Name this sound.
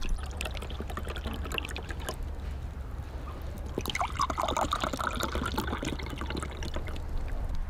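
pouring juice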